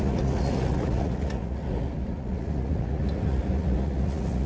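Steady low rumble of road and engine noise inside a moving car, picked up by the dash cam's microphone.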